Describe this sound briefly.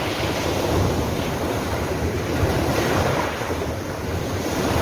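Sea waves breaking and washing up a pebble beach, a continuous wash that swells and ebbs with each wave.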